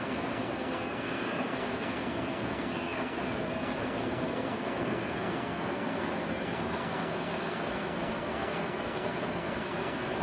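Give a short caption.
Heavy diesel machinery, the Liebherr 974B excavator's engine, running steadily and loudly.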